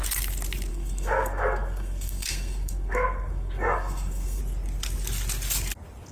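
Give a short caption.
A dog barking in short bouts, over the crackle and snap of dry vines being pulled off a wire trellis.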